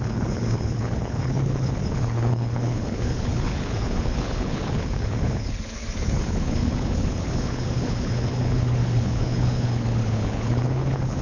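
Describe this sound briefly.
Small camera drone's electric motors and propellers whirring in flight, the pitch of the hum shifting up and down as it manoeuvres, with a high whine above it.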